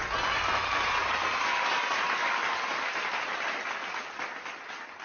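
A crowd applauding, the clapping fading out near the end.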